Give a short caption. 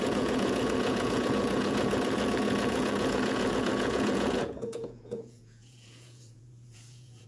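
Domestic sewing machine quilting through a fabric sandwich.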